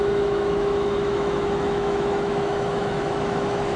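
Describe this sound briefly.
SMTW H163 plain cylindrical grinder running smoothly: a steady whirring hum with one steady tone throughout.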